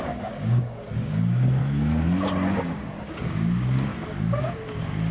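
Nissan Patrol GU4 engine revving up and easing off again and again under load as it claws up a rock step, its wheels spinning for grip. The rear ARB air locker is not engaged, so only the front diff is locked.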